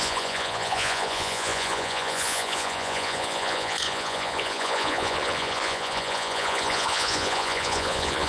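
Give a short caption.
Pond water running steadily down an overflow drain through its canary-cage trash guard, which has just been cleared of debris so it flows again. A few light splashes or knocks come from a pole in the water.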